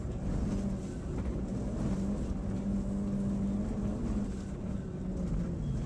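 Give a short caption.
Rally car engine running hard at high speed on a gravel stage, heard from inside the cabin over dense road and tyre noise.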